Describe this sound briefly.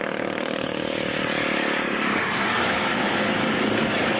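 Dirt bike engine revving as the bike rides over sand, its pitch rising and falling as it accelerates and passes.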